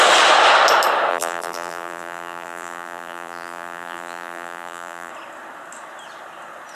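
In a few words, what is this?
pistol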